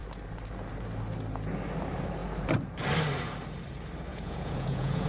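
Car engine running and pulling away, getting louder, with a brief knock about halfway through.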